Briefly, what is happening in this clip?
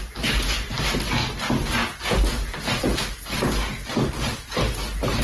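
Feet stepping, swivelling and kicking through a Charleston step on a wooden floor.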